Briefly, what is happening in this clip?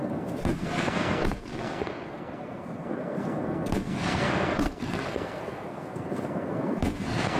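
A 50 mm F4 firework cake (battery) firing shot after shot.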